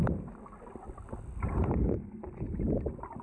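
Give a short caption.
River water heard with the microphone underwater: a muffled, continuous rush and gurgle, with frequent dull knocks and thumps.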